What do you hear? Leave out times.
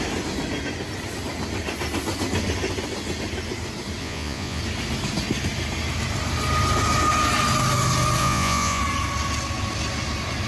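Freight train cars, covered hoppers and gondolas, rolling past on the track: a steady rumble and clatter of wheels and car bodies.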